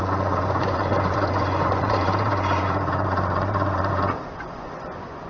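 Milling machine running with a steady electric motor hum as a flat-bottomed endmill finishes a radial milling cut and is drawn clear of the workpiece; the motor hum stops abruptly about four seconds in.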